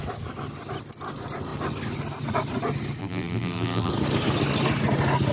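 A dog barking, over the steady hum of a motor vehicle engine that grows louder toward the end.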